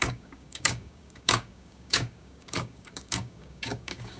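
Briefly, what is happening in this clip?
Slime being handled.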